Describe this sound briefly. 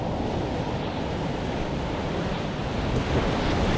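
Whitewater rapids rushing at high flow, heard from a kayak-mounted camera close to the water, with buffeting noise on the microphone.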